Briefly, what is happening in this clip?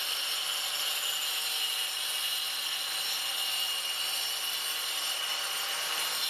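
Handheld angle grinder with an abrasive disc running against an old wooden hoe handle, sanding the wood with a steady rasping noise.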